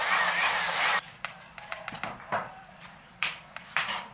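A loud rushing hiss that cuts off about a second in, then a few sharp metal knocks and clanks from a steel sand-casting flask as the top half of the mold is lifted and handled.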